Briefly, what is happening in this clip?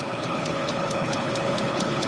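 Countertop halogen turbo oven's fan running with a steady hum.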